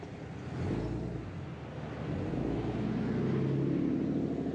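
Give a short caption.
A motor vehicle's engine running close by.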